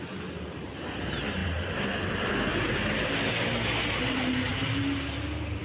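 HRTC bus's diesel engine and tyres passing close by. The sound builds, peaks about three and a half seconds in as the bus goes past, then fades, with the engine note rising as it pulls away up the road.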